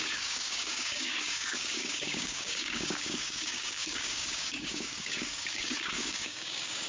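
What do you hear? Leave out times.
Blue crabs sizzling as they are sautéed in a large wok over a wood fire, with a metal spatula and ladle scraping and clattering against the pan.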